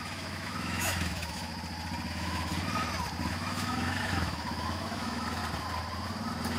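A steady low hum, with faint gliding calls above it.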